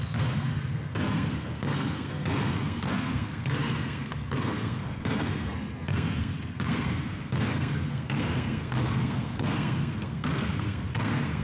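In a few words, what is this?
basketball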